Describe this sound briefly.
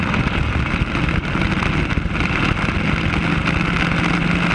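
Racing kart engine running hard on track, heard from on board the kart.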